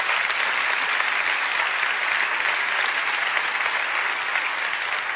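A large congregation applauding, a dense steady clapping that eases off slightly near the end.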